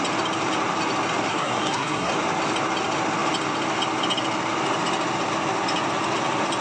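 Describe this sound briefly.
Rice milling machine running steadily: a constant, unchanging mechanical din with a steady hum under it.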